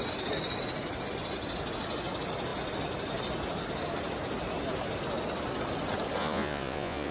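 Steady background noise of a busy exhibition hall, with voices blended in, and a few sharp clicks near the end.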